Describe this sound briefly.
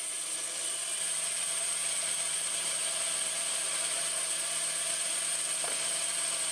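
Large sawmill band saw cutting a log lengthwise. A quieter hiss with a few sharp knocks comes first.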